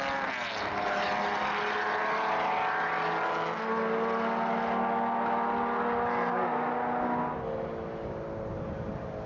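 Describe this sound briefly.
Several historic racing cars passing one after another at racing speed. Their engines climb in pitch and drop again with each gear change.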